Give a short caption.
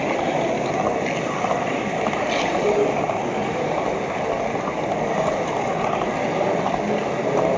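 Model railway wagon carrying an on-board camera rolling along the track: a steady rolling rattle of its wheels on the rails, heard from the wagon itself.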